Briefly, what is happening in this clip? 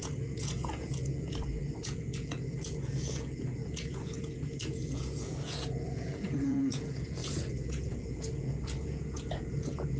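Close-up chewing and biting of chicken biryani: wet mouth clicks and small crunches in an irregular stream, over a steady low hum.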